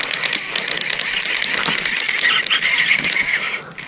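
Baitcasting reel cranked fast to retrieve line, a rapid ticking whir from its gears that stops about four seconds in, followed by a couple of separate clicks.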